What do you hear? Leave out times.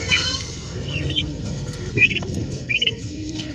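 Guinea pigs chewing cucumber slices.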